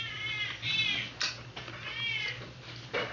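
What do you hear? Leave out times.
Sharp clicks and taps of boiled balut eggshell being cracked and peeled over a ceramic plate, several of them loud knocks. Between them come a few quick runs of short, high animal calls.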